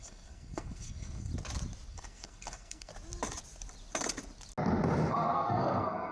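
Low rumble with a few sharp clicks and knocks from skateboarding in a concrete skate bowl. Near the end it changes abruptly to children's voices and the thuds and clatter of skateboards on wooden ramps, echoing in a large indoor hall.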